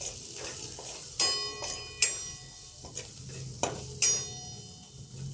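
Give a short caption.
Metal spatula stirring and scraping an onion and spice mixture frying in oil in a stainless-steel kadai: a steady sizzle with ringing clinks of the spatula against the pan.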